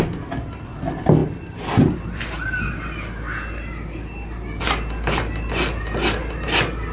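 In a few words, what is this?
hand scraper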